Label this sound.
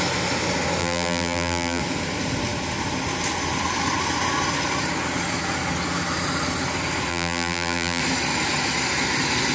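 combine harvester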